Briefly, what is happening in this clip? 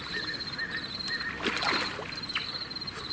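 A steady, high, rapidly pulsing insect trill.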